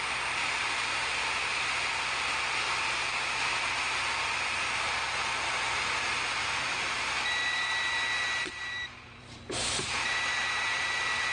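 Compressed air hissing steadily out of a heavy truck's air brake system as the pressure is bled down. A little past halfway the low-air-pressure warning buzzer starts as a steady high tone, the sign that tank pressure has fallen to about 65–70 PSI. The hiss breaks off for about a second and then resumes under the buzzer.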